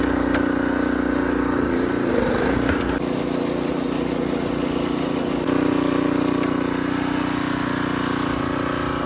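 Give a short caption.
Harbor Freight Predator 212 single-cylinder engine on a 1989 Wheel Horse garden tractor, running steadily as the tractor is driven.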